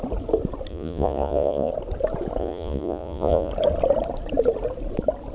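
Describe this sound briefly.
Muffled underwater sloshing and bubbling of a swimmer's front-crawl strokes and kicks, heard through a camera held under the water.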